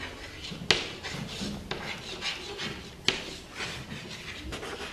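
Chalk writing on a blackboard: a run of short scratchy strokes, with two sharp taps as the chalk strikes the board, the louder one about half a second in.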